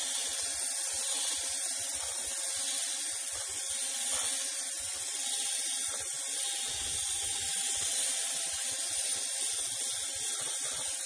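Electric hand mixer running steadily with a high whine, its twin beaters churning thick cake batter as flour is worked in. It stops abruptly at the end.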